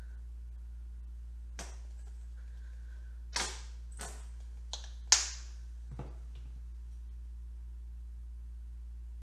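About seven light clicks and taps from handling acrylic paint supplies while white paint is dabbed onto a painted wood board, the sharpest about five seconds in, over a steady low hum.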